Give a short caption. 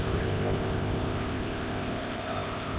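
Mitsubishi Shogun Sport's V6 engine idling steadily, heard from underneath the truck close to its freshly resealed exhaust.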